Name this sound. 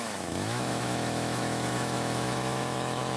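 chainsaw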